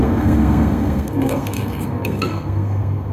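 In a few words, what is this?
spoon and bowl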